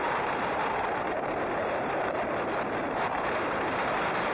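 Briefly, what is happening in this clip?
Loud, steady rushing noise of wind across the microphone while riding, mixed with highway traffic passing alongside.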